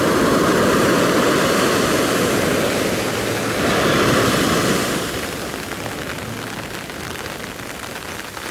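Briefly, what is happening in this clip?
Storm surf and rain on a dark beach.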